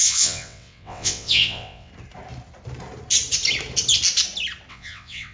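Budgerigars chattering in bursts of quick, high chirps with falling notes. The bursts come at the start, again about a second in, and in a longer run from about two and a half to four seconds in.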